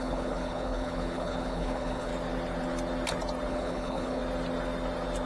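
A plastic wiring-harness connector behind the dashboard clicks sharply once about three seconds in as it is unlatched and pulled apart, followed by a lighter tick. A steady low hum runs underneath.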